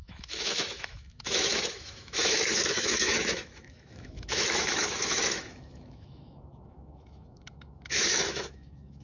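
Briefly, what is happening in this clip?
Remote-control toy Toyota Land Cruiser's small electric drive motors whirring in short, stop-start bursts, its mecanum roller wheels scrabbling and scraping over dry, crusted dirt.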